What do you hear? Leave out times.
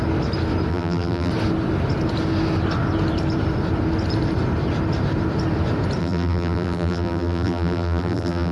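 A man breathing rapidly and forcefully in and out through his nose in a yogic rapid-breathing exercise, over steady background noise with a faint low hum.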